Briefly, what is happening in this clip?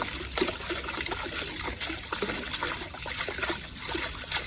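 Water from a small homemade cement fountain's jet splashing and trickling steadily back into its basin.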